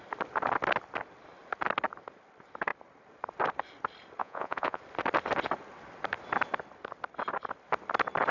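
Irregular bursts of crackling rattle from a Catrike 700 recumbent trike rolling over rough, cracked asphalt, in short clusters about every second.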